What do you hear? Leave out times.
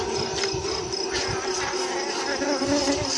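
Honeybees buzzing steadily and faintly around their opened nest in a hollow tree trunk, with a few light clicks from handling the comb and wood.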